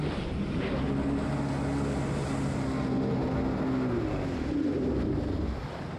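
Two-stroke engine of a Kawasaki stand-up jet ski running at speed under a hiss of water spray, its pitch shifting about four and a half seconds in. The level drops near the end as the throttle eases off.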